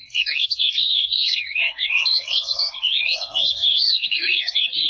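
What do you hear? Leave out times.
Oriental magpie-robin singing: rapid, varied whistles and chirps in long bursts.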